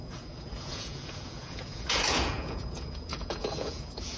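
Small handling sounds of electrical connectors: a brief scrape about two seconds in, then a few small clicks, as piggyback spade terminals are pushed together to loop out the faulty high pressure switch.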